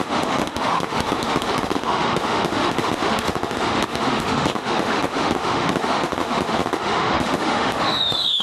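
Xplode 'Smile From Hell' firework cake firing a dense, rapid run of shots, with bangs and crackle. Near the end it switches to several overlapping whistles that fall in pitch.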